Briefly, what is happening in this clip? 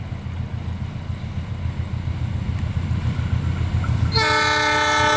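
A KAI diesel-hauled passenger train approaches at speed, its rumble growing steadily louder.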